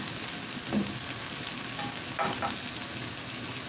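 Diced potatoes frying in a pan with a faint, steady sizzle, and a wooden spatula knocking against the pan, once faintly about a second in and more sharply about two and a half seconds in.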